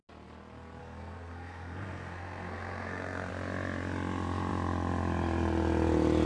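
Small motorcycle engine of a Philippine tricycle (motorcycle with sidecar) running, starting about half a second in with a steady low hum and growing steadily louder.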